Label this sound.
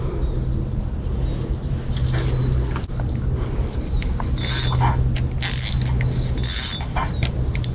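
fishing reel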